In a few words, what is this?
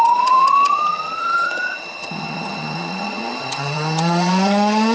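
test tone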